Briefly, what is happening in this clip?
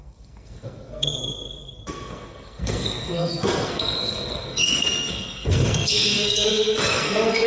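Badminton rally in a large echoing hall.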